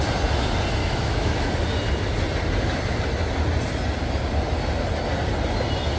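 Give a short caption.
Freight train of autorack cars rolling past, a steady rumble and clatter of steel wheels on the rails.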